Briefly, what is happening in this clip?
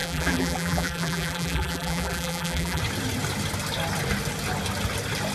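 Water from an aquarium filter outlet trickling and splashing steadily into a goldfish tank, with air bubbling up through the water.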